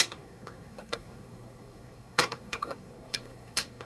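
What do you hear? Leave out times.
Irregular light clicks and knocks, a dozen or so spread unevenly.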